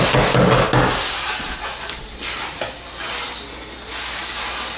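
Aerosol cooking spray hissing in several short bursts onto a loaf pan. A quick run of sharp taps comes in the first second.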